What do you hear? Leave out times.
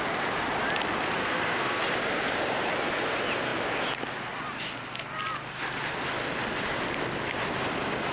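Ocean surf breaking and washing up the beach, mixed with wind on the microphone.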